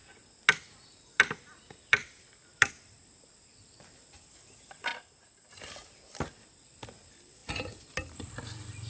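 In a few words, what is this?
chopping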